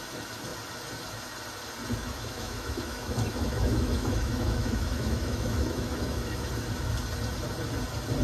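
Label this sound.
rain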